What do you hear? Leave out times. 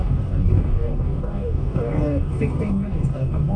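People talking indistinctly over the steady low rumble of a car driving, heard from inside the cabin.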